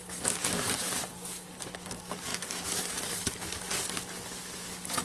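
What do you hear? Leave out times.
Aspen wood shavings being shaken out of a plastic bag into a glass tank.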